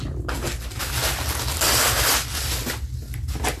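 Packaging being handled in a cardboard box: small clicks, then a rustling crinkle of wrapping that is loudest about two seconds in.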